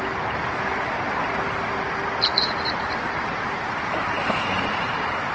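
Steady outdoor city noise by the river at night: a constant hiss and hum of distant traffic. About two and a half seconds in there is a brief high-pitched chirp of a few short pulses, and a faint tick comes near the end.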